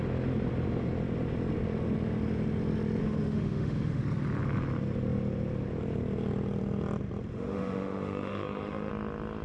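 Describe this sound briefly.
Motorcycle engine running while riding along a road, its pitch rising and falling slowly with speed, over a rumble of wind and road noise.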